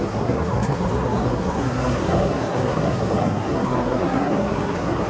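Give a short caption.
Steady wind rush over the microphone, with tyre and road noise, from a BMW 4 Series convertible cruising with its roof down.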